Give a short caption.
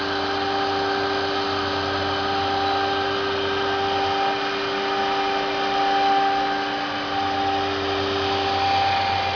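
CNC wood router spindle spinning up as machining begins.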